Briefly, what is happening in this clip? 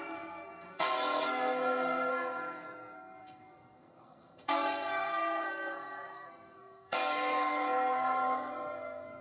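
Bronze church bells of an eight-bell concerto in C, mostly cast by Luigi Cavadini in 1925, swung on their wheels by hand ringers and struck one at a time, about ten strokes on different notes. Each stroke rings out and fades before the next. The gaps between strokes lengthen as the bells come to rest and the peal winds down.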